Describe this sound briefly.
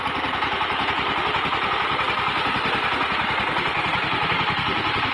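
SIFANG 20-horsepower single-cylinder diesel power tiller engine running steadily under load as it drags its tiller through a flooded paddy, puddling the mud.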